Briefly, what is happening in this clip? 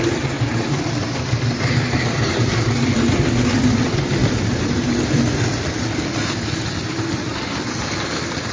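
Märklin H0 model train, a V 200 diesel locomotive pulling passenger coaches, running on the layout.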